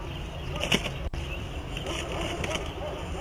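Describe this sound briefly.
Steady low background noise from a falcon nest camera's microphone, with faint scattered clicks and rustling as young falcons shift about on the nest sticks.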